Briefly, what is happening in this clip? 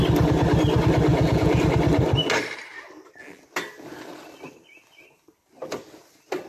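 Small Honda motorcycle's single-cylinder engine running with a steady, even beat.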